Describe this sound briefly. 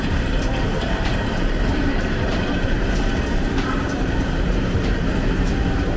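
Hot tub jets churning the water, a steady, loud rumbling rush with a few faint ticks scattered through it.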